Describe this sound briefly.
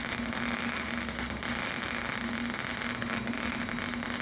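Gasless flux-cored wire MIG welding: a steady, dense arc crackle and sizzle as a fillet bead is run.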